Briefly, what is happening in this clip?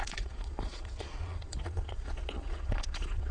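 A person biting into and chewing soft steamed buns close to the microphone, with many irregular wet mouth clicks and smacks, over a steady low hum.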